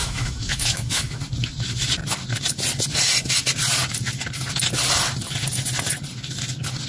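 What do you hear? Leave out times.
Dried cleaning-powder paste being crushed and crumbled by a gloved hand: scattered small crackles and crunches.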